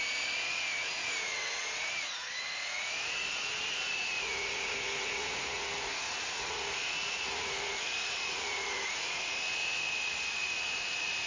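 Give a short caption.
Electric drill boring down into a load-bearing wall's footing. It starts up at once and runs without a break, its motor whine sagging and recovering again and again as the bit bites under load.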